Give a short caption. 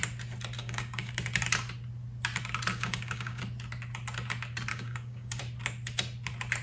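Fast, continuous typing on a Gamakay K77 mechanical keyboard with Gateron Yellow linear switches, the board sitting on a bare desk without a deskmat.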